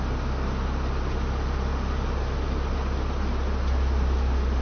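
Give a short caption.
Nissan Micra turbo engine running at low revs with road noise, heard from inside the cabin while driving.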